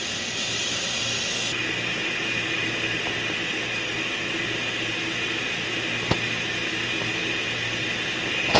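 Steady machine hum and hiss with a faint high tone. A single sharp click about five and a half seconds in, and near the end a short, loud rustling burst, after which the hiss and tone drop away.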